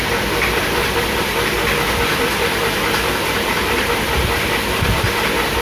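Steady low background rumble and hiss, machine-like, with a few soft knocks about four and a half seconds in.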